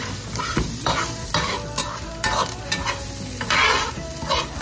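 A spatula scraping and tapping across a nonstick frying pan, about two strokes a second, as chopped onions are stirred. Under it the onions sizzle steadily as they fry down and brown.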